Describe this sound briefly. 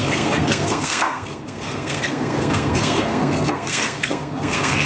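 Kitchen knife chopping cabbage on a wooden chopping board: a run of irregular knocks of the blade striking the board.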